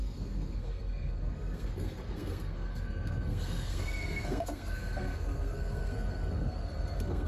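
Diesel locomotives rumbling past slowly with their engines running, wheels rolling on the rails, and faint high wheel squeal coming and going.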